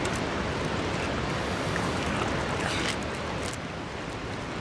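Steady rushing of a nearby river, a loud even wash of noise.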